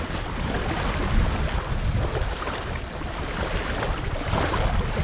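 Steady outdoor wash of wind on the microphone and water at the reservoir shore, with a low rumble.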